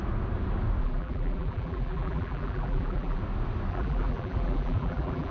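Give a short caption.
2018 Perodua Alza cruising at highway speed, heard from inside the cabin: a steady low drone of tyre, wind and engine noise.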